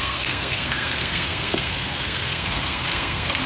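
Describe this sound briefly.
Steady rain falling, an even hiss with a few faint ticks of single drops.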